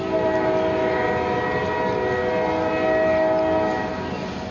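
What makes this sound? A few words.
train horn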